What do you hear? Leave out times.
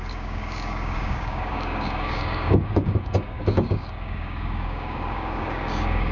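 A motor on a fishing boat runs with a steady low hum.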